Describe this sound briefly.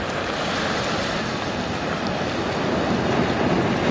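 Small sea waves washing and lapping among exposed rocks at low tide, a steady hiss of surf, with wind gusting on the microphone.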